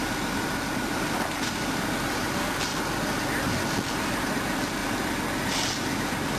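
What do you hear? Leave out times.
Heavy truck engines running steadily, with indistinct voices over them.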